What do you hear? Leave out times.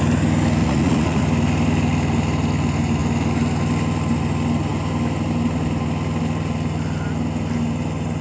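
Mini tractor's engine running steadily at constant speed as it pulls its cage wheels through a flooded paddy field, fading slowly as it moves away.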